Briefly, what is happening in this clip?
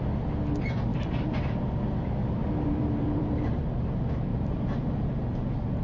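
City bus engine and running gear droning steadily as the bus travels, heard from inside the cabin.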